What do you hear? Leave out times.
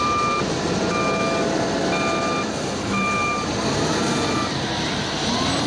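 LiuGong 848H wheel loader's diesel engine running.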